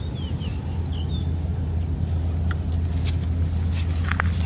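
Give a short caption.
Homemade RC excavator's motors running with a steady low hum that grows slowly louder as it works, with scattered clicks and knocks from its chain-driven tracks and digging gear.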